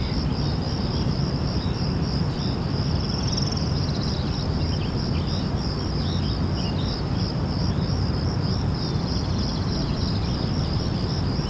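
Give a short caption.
Steady, high-pitched, rapidly pulsing chirring like crickets.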